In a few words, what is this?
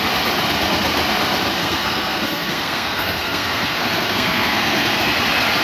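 train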